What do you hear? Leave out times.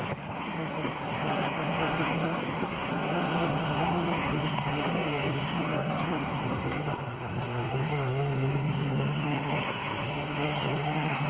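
Kenworth T800's Cummins diesel engine under engine brake on a long mountain descent.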